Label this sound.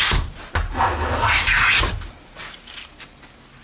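hand plane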